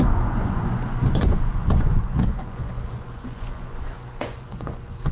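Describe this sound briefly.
Metallic clicking and clacking of a VW manual transmission's shift mechanism being worked by hand through the gears.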